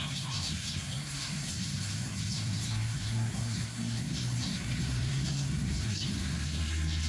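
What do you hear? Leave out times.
Small birds chirping repeatedly, short high calls scattered throughout, over a steady low rumble.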